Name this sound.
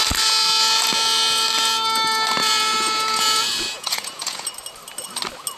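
horn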